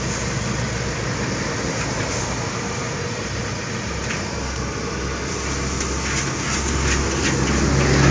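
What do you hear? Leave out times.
Wok of chicken fried rice cooking over a gas stove burner.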